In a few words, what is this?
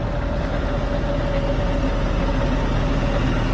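truck engine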